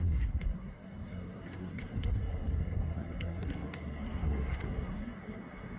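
Handling sounds: scattered light clicks over uneven low bumps and rubbing as small objects are handled.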